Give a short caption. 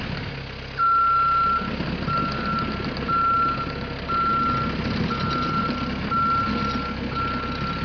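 Yanmar T175-1 tracked skid steer's four-cylinder diesel engine running.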